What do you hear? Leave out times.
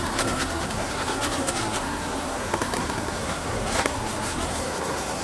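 Round watercolour brush stroking paint across paper: a faint, scratchy brushing with a few light ticks.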